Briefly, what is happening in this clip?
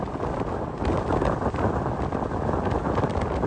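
Steady road and engine rumble heard inside a truck cab cruising at highway speed, a dull, even noise with no distinct tones.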